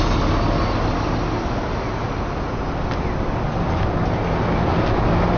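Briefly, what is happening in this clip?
City bus.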